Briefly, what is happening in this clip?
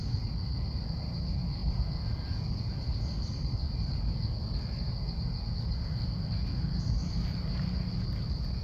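Insects droning steadily at one high pitch, with faint extra insect calls coming and going above it, over a steady low rumble.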